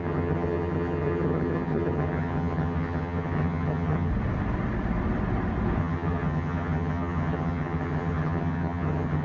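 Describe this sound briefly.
Car engine pulling on a freeway.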